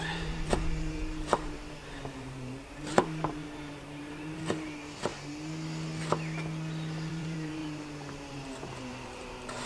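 Kitchen knife tapping on a plastic cutting board while slicing a red pepper into strips: about eight sharp, irregular taps. Under them a lawnmower engine runs steadily in the background, its pitch wavering slightly.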